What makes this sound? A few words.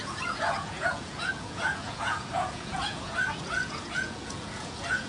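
dog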